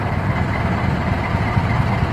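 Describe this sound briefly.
GE CC206 diesel-electric locomotive pulling a ballast train away, its engine running under load and growing louder as it draws near, with a steady high whine over the low rumble.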